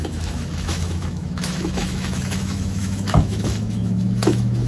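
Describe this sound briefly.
White wrapping rustling and crinkling as a handbag is unwrapped, with the metal chain strap of a thin chain handle crossbody bag clinking and jingling as it is lifted and handled.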